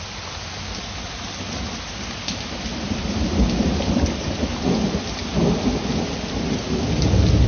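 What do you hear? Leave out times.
Thunderstorm.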